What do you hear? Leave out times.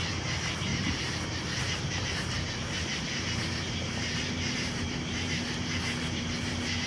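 Summer night ambience: crickets chirping steadily, over a faint low hum.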